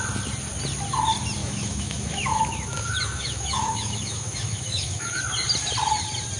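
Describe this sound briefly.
Birds calling.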